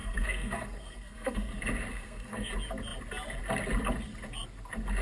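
Small motorboat under way on choppy water: its outboard motor running under irregular, gusty low rumble from wind buffeting the microphone.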